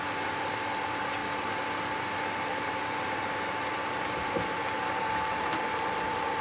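Thick vegetable gravy simmering in a pan on a portable induction cooktop: a steady bubbling hiss with a few soft pops near the end, over a steady high whine from the cooktop.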